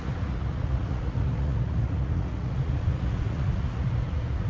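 Wind buffeting the microphone in a steady low rumble, over the wash of choppy river water.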